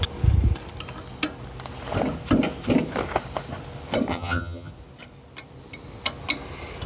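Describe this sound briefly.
Irregular metallic clinks, taps and knocks of hand tools and loose sheet metal as the cover over the pulley is unfastened from a Wheel Horse 702 garden tractor's engine.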